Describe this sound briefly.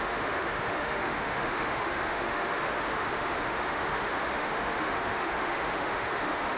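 Steady rain, an even hiss with no letup.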